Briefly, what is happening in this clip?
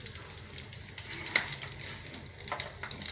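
Hot oil sizzling and crackling steadily as gram-flour-battered potato balls deep-fry in a wok, with a few sharper clicks of a metal slotted spoon against the pan.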